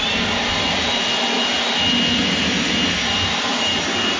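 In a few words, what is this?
blower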